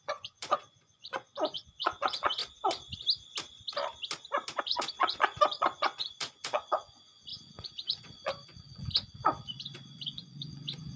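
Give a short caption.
Kampung chicks peeping constantly while a hen clucks softly, with frequent sharp taps of beaks pecking rice grains off the ground.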